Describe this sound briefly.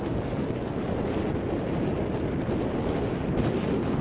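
Wind buffeting the microphone of a camera carried on a paraglider in flight.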